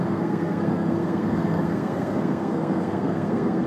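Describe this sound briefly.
Cabin noise on the upper deck of an Alexander Dennis Enviro 400 double-decker bus on the move: a steady low engine and drivetrain drone over road noise.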